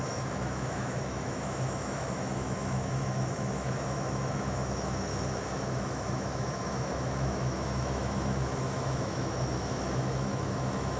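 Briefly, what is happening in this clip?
Four Allison T56 turboprop engines of a P-3C Orion running at taxi power as the aircraft taxis, a steady low propeller drone with a high turbine whine over it.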